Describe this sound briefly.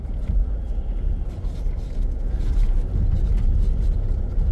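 Inside the cabin of a Jeep Grand Cherokee Trailhawk driving slowly over a rough dirt trail: a steady low rumble of engine and tyres, broken by occasional knocks from the bumpy ground.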